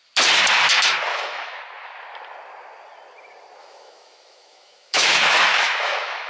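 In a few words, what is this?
rifle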